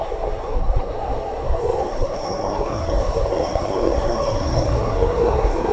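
Thai diesel passenger train approaching the platform: a low rumble, with a thin, steady high squeal from about two seconds in until about five seconds in.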